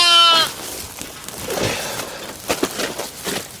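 A sheep bleats once, a single loud call of about half a second with a slightly wavering pitch. After it come faint rustles of straw and a plastic feed bag as a newborn lamb is rubbed down.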